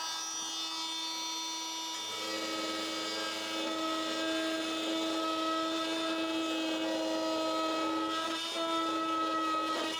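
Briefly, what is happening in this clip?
Fein MultiMaster oscillating multi-tool running with a steady high hum.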